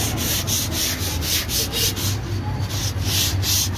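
Sandpaper on a hand sanding block dry-sanding cured body filler on a car's quarter panel: quick back-and-forth rasping strokes, about four a second, with a brief pause about two and a half seconds in. A steady low hum runs underneath.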